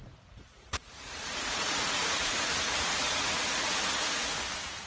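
Water rushing through an open paddle in a wooden canal lock gate and splashing into the lock chamber as the lock fills: a steady rush that fades in just after a sharp click about a second in, and fades away near the end.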